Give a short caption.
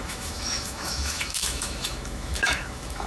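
Close-up eating sounds of cooked crab legs: a few sharp, scattered cracks and clicks of crab shell being broken and picked apart with the fingers as the meat is pulled out at the mouth.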